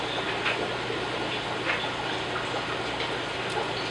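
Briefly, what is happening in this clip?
Aquarium gravel vacuum siphoning water from a tank into a bucket.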